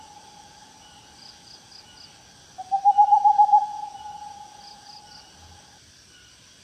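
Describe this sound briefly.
Bird calls over a faint, steady high buzz.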